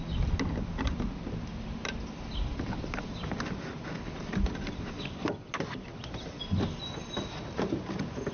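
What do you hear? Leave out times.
Plastic trim clips and the felt trunk-lid liner of a Mercedes C300 being pried and pulled free.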